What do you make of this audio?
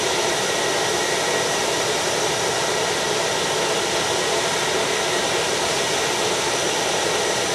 Scary Machine Startup
The roar of a industrial rooftop ventilator coming to life (starts at 00:10). It is a large and scary whirring, mechanical, grinding sound.
Used in Episode 10, "Decoherence" of the Genius-podcast audio drama, and used to be the sound of the Thames Flood Gate being deployed.
scary, factory, IGNITION, air-conditioner, start, machinery, machine, large, outdoor, motor, industrial, ventilator, mechanical, engine, grinding, noise